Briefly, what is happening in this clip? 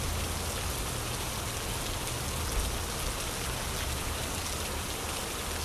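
Steady rain falling on wet pavement.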